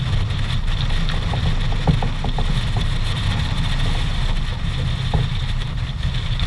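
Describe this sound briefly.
Wind buffeting the microphone in a steady low rumble, over the rush of water foaming along the hull of a heeled sailboat under way.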